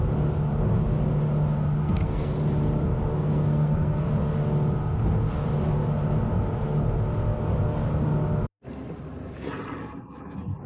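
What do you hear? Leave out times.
A boat under way in rough, windy conditions. Wind and water noise with many short knocks comes first.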